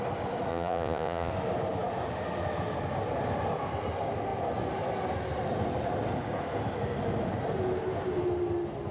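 JR East E231-500 series Yamanote Line electric train running past: a steady rumble of steel wheels on rail, with whining tones that slowly slide down in pitch. The sound drops off about eight and a half seconds in as the last car goes by.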